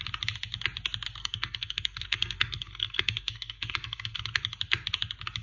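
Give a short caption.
Continuous fast typing on a 60% mechanical keyboard: 43Studio OP Black switches lubed with a 205g0/105 mix, in a Go60 case with a carbon fibre plate and no foam, under Cherry G80-1800 doubleshot keycaps. A dense stream of keystroke clacks.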